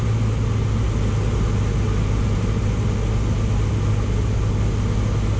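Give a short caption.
Cessna light aircraft's piston engine and propeller droning steadily, heard inside the cabin.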